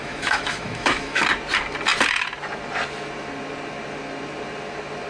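Small plastic DIP switches on an infrared beam sensor being flicked with a small tool: a quick series of about five sharp clicks within two seconds, as the sensor's response-time setting is changed.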